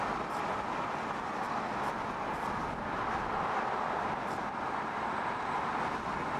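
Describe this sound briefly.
Steady road and tyre noise of a car cruising on a freeway, heard from inside the car.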